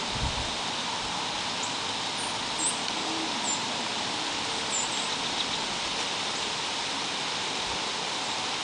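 Steady outdoor hiss of woods ambience, with a few faint, short, high bird chirps scattered through the middle and one low bump near the start.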